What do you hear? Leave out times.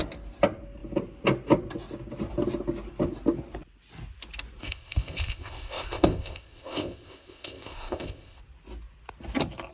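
Irregular clicks, knocks and rattles of hands and tools working on the car battery's terminal clamps, fitting and tightening the connections.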